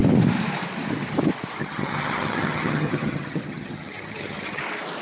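Sea water surging and splashing, with wind buffeting the microphone. Loud rushes in the first half-second and one more about one and a half seconds in give way to a steady hiss that slowly fades.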